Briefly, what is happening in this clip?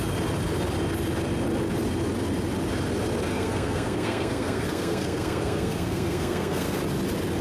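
Freight train of steel open-top hopper cars rolling past close by: a steady rumble of wheels on the rails with occasional clacks.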